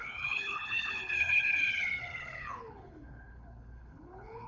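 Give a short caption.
Cats yowling in a fight. Long, wavering caterwauls rise and fall in pitch.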